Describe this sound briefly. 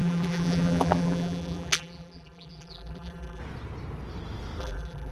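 Shopping-trolley coin lock worked with a key in place of a coin.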